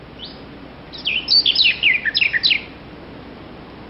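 A small bird singing: one short rising note about half a second in, then a quick phrase of a dozen or so notes, each falling in pitch, lasting about a second and a half.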